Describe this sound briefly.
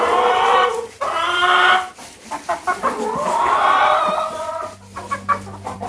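A flock of laying hens and roosters clucking and calling.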